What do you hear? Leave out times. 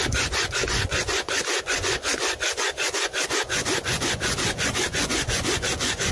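Folding pruning saw cutting through a birch branch.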